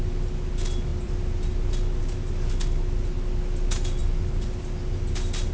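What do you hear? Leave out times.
Short metallic clinks and jingles, irregular and scattered, from a small animal moving about in a wire pet pen. A steady low hum runs underneath.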